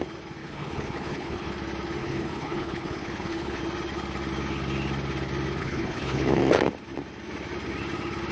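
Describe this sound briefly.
Woodland Mills HM126 portable sawmill's gas engine running steadily, with scattered clanks and knocks.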